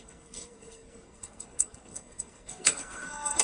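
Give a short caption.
Fingers scraping spice paste around a steel bowl and handling okra, with bangles clinking.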